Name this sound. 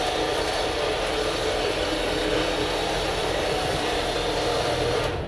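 machine noise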